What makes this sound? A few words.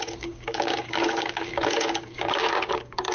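peanuts pouring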